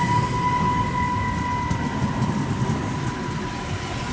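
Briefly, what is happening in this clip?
Newag Impuls 36WEa electric multiple unit pulling away from the platform: its traction drive whines, rising steadily in pitch as it accelerates.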